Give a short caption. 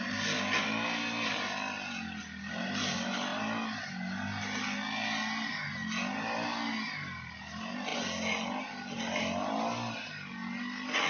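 Petrol brush cutter engine running and revving up and down again and again as the throttle is worked while cutting tall grass.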